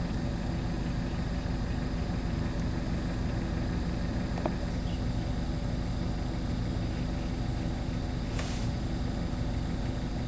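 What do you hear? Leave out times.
Vehicle engine running steadily: an even, unchanging hum.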